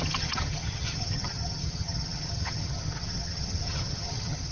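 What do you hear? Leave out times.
Insects calling.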